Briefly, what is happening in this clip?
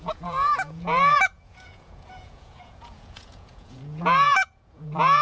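Loud, close Canada goose honks.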